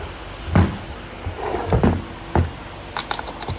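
A few dull knocks of a heavy A/C compressor being moved and set down on a workbench, the loudest about half a second in, followed by a run of light clicks near the end.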